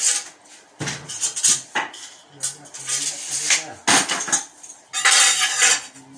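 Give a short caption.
Irregular clinks, knocks and clatter of hard objects being handled and set down: ceramic tiles and hand tools knocking together, with quieter scraping between.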